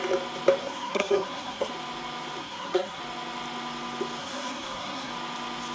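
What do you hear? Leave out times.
Steady electrical mains hum.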